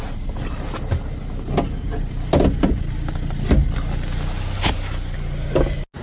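Unbolted van seat being shifted forward on its metal base, with several sharp knocks and clunks spread over a few seconds, over a steady low hum.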